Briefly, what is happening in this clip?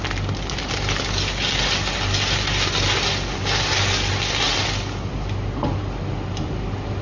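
Chicken and vegetables sizzling in a covered frying pan.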